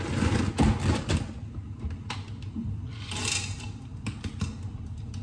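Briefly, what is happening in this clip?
Frozen peas clicking and rattling as they are poured from a plastic bag into a plastic container and tipped into a metal pot, with rustling of the bag. The clicks come in uneven clusters.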